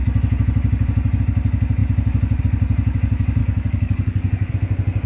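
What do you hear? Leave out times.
Honda Grom's 125 cc single-cylinder four-stroke engine idling with a steady, even beat.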